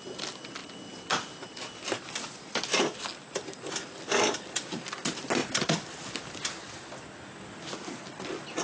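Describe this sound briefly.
A knife slitting the packing tape and cardboard of a large shipping box.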